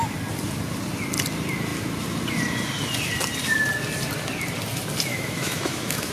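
Outdoor ambience with a series of short, high animal calls that slide downward in pitch, about one a second, and a few faint dry-leaf crackles.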